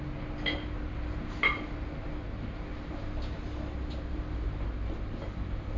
berlin, hermannstr. - waschsalon / laundry
waschsalon / laundry ambience